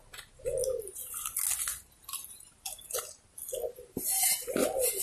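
A person chewing and biting a piece of homemade pan-cooked flatbread, close to the microphone: a string of irregular short chewing sounds, the loudest about one and a half seconds in.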